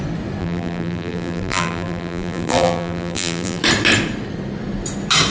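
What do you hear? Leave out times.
Dishes and cutlery being handled.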